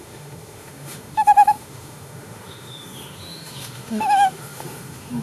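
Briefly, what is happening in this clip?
Baby macaque giving short, wavering high-pitched squeaks.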